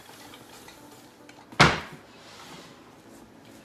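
One loud clunk of cookware being handled, about two seconds in, with a short ring after it; otherwise only faint clatter of pans and utensils.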